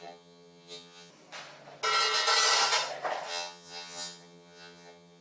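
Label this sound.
dog bowl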